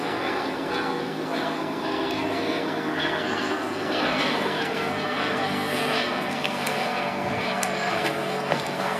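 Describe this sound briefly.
A steady engine hum.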